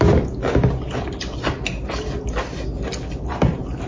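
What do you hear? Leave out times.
Metal fork and spoon clinking and scraping in a plastic basin of noodle soup, with quiet chewing.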